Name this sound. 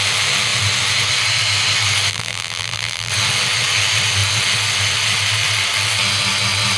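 electric brush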